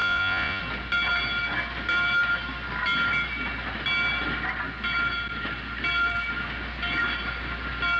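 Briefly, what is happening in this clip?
A train at work in a railyard.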